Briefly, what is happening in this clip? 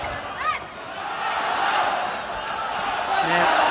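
Badminton rally in an indoor arena.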